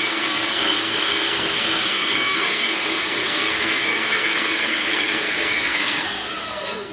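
Electric drive motor and two-speed metal gearbox of a 1/20-scale RC CAT 793D mine truck whining at full throttle in low gear. The whine holds a steady pitch, then falls away in pitch and level about five and a half seconds in as the truck slows.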